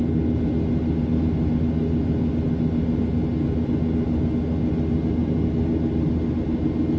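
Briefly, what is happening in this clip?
Steady cabin drone of a jet airliner in flight: engine hum and rushing airflow, with a faint high whine.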